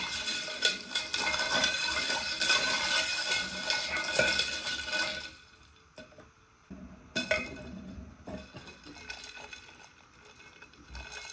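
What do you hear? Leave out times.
Long metal spoon stirring a latte in a stainless-steel tumbler, clinking and ringing against the steel walls. A few faint clicks come first.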